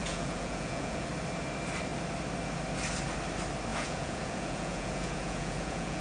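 Steady mechanical hum over a bed of noise, with a few faint clicks.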